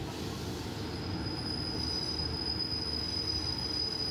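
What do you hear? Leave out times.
Diesel railcar train arriving at a station platform, rumbling past as it slows to stop.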